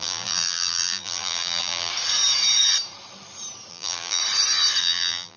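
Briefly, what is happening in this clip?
Angle grinder grinding the edge of a steel gearbox flange in repeated passes.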